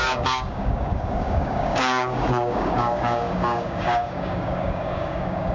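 Scania truck driving past, sounding its air horns in a series of blasts: two short toots at the start, a longer, loudest blast about one and a half seconds in, then several more short toots, over the engine and tyre rumble.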